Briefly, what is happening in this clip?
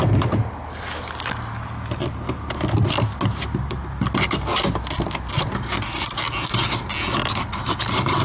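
Irregular plastic clicks, taps and scrapes of a Skoda Fabia's centre dashboard vent panel, which holds the hazard light switch, being pried and worked loose with a plastic trim tool and fingers.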